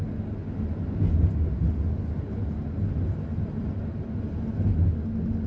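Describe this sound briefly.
Konstal 105Na tram heard from inside the car while running: a steady rumble of wheels on rail with a low hum from the traction gearing and DC traction motors.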